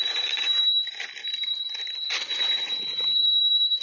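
Dry fallen leaves rustling and crackling as a hand works through the leaf litter, in irregular spells, with a thin steady high-pitched tone behind.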